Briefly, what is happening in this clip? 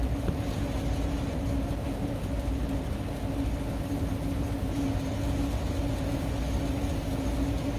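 Steady hum of rooftop HVAC machinery running, with a constant low drone that does not change.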